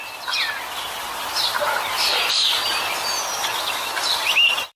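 Birds chirping and calling over a steady hiss of outdoor ambience. The calls are short and several fall in pitch, with one louder call about halfway through. The sound cuts off suddenly near the end.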